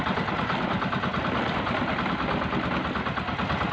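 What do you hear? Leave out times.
The small engine of a motorized outrigger fishing boat running steadily under way, a loud, fast, even pulse of firing strokes.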